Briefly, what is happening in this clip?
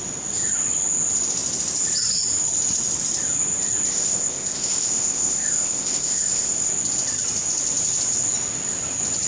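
A steady, high-pitched insect drone on one unbroken tone, with faint short downslurred bird calls here and there.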